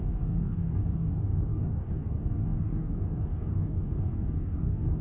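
Honda Odyssey's V6 engine idling steadily, a low even hum heard from inside the cabin with the van parked.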